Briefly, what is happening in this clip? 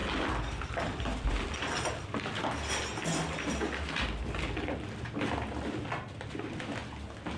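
Footsteps crunching over debris and the crinkling rustle of disposable plastic protective coveralls as people walk through an enclosed basement corridor.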